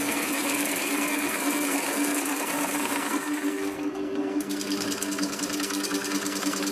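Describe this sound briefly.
Gouge cutting a spinning lime (linden) wood blank on a wood lathe: a fast rhythmic hissing cut over the steady hum of the lathe motor.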